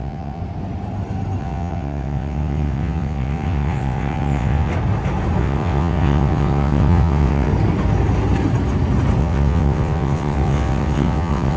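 Three-section Eurotram pulling into a tram stop, its running rumble steadily growing louder as it approaches and draws alongside.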